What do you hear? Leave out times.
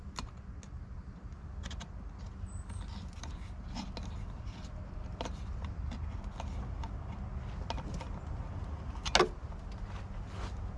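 Scattered clicks and light taps of a screwdriver and plastic intake parts being fitted in a car's engine bay.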